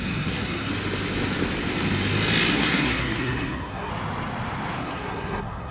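A Subaru car driving by on a gravel track, its engine and tyres growing louder to a peak about two and a half seconds in and then fading away.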